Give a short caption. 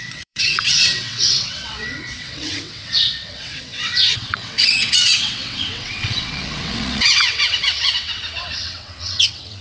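Wild birds chirping and calling in the trees, a scatter of short, high chirps and trills.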